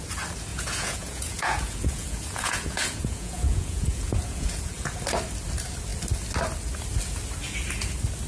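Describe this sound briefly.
A raw chicken being cut up by hand, its pieces knocking into a steel plate: scattered clicks and knocks.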